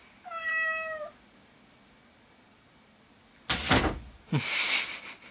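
A cat meows once, a drawn-out call of about a second. About three seconds later come two loud knocks and thumps as the cat leaps against a wardrobe door and drops back to the floor.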